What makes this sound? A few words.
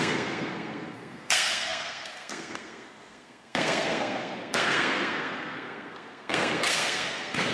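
drill stamps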